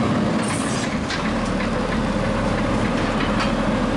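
Automated side-loader garbage truck running as its hydraulic arm lifts a wheeled trash cart: a steady engine hum with a few knocks and a brief hiss.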